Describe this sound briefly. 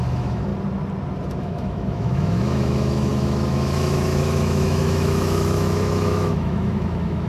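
Jeep engine heard from inside the cab while driving. Its note climbs slowly as it accelerates and drops back at gear changes a couple of times, over road and wind noise. The engine is running well on its freshly replaced radiator.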